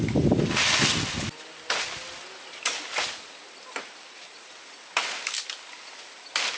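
A rushing noise that cuts off about one and a half seconds in, then a series of sharp knocks, about eight, coming irregularly roughly once a second.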